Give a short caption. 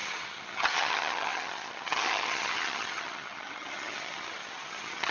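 Hockey sticks striking the puck in four sharp cracks on passes and shots, each ringing out in the rink, over a steady hiss of ice-rink noise.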